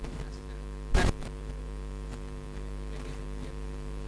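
Steady electrical mains hum in the recording chain, with one short, loud pop about a second in.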